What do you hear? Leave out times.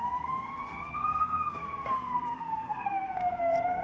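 Emergency vehicle siren wailing.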